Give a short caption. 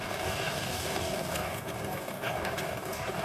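Gas torch flame running steadily while it heats a seized steering linkage joint cherry red to break it loose.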